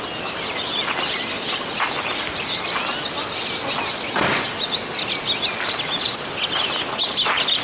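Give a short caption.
A small flock of backyard hens clucking softly as they forage, over a steady run of short, high bird chirps and outdoor background noise.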